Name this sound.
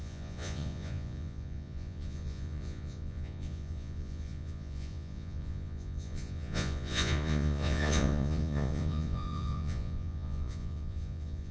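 freight train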